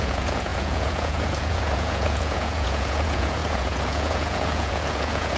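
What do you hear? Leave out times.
Steady, even rushing noise like rain.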